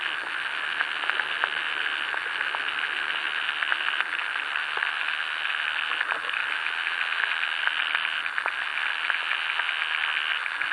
underwater life in river Lielupe
Vidzeme, Latvija, 21 July